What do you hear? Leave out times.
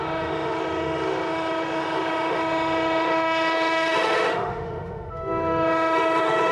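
A Nathan K5LA five-chime air horn on the lead EMD FP9A sounds the grade-crossing signal: long, long, short, long, over the low rumble of the approaching diesel locomotives.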